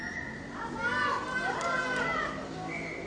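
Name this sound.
whistle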